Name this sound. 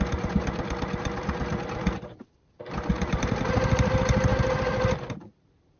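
sewing machine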